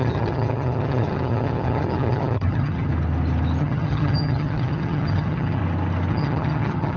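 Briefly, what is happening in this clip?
Komatsu D85E crawler bulldozer's diesel engine running steadily as the dozer pushes and spreads crushed stone.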